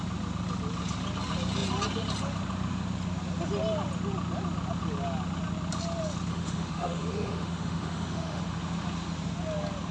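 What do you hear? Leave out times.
Vehicle engine idling steadily under indistinct background voices.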